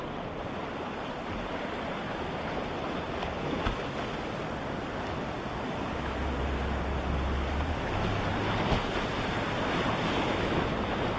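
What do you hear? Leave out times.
Fast river water rushing and splashing around a whitewater kayak's bow, a steady wash with a few sharper splashes.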